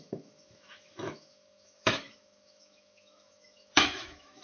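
About six sharp metal clinks and knocks at irregular intervals, the last two the loudest, as an Allen key works the screws and the sheet-metal side panel of a Longer Orange 4K resin 3D printer's base is taken off.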